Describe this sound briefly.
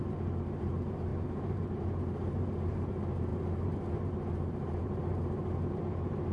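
A large engine running steadily: an unbroken low drone with a steady hum above it.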